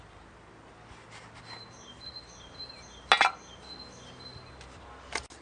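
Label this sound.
bird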